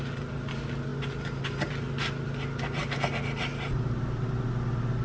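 Chef's knife cutting through a crisp, toasted tortilla quesadilla onto a cutting board: a run of short crunches and taps that stop about three and a half seconds in. Under it runs a steady droning hum, which is taken for power washing going on outside.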